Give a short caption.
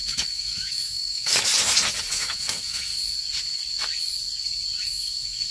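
Steady high-pitched insect chorus (crickets or cicadas) in two constant tones, with scattered knocks and clacks of bamboo poles being handled and fitted into a shelter frame.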